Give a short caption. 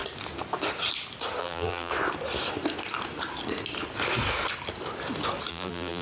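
Close-up eating sounds: a person biting and chewing food, with many short irregular clicks and wet mouth noises.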